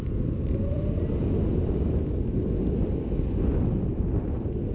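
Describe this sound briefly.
Surron X electric dirt bike being ridden, heard mostly as heavy wind rumble on the camera microphone.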